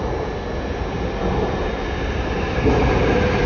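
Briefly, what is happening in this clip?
Seoul Subway Line 2 electric train pulling away from the platform.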